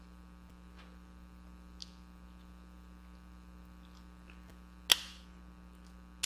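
Red-handled tubing cutter snapping shut through black misting tubing: two sharp snaps about a second and a half apart, the second louder, over a steady electrical hum.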